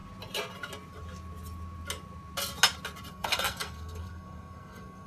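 Thin aluminum sheet-metal pieces clinking and rattling lightly a few times as they are handled and test-fitted against a steel milling-machine vise.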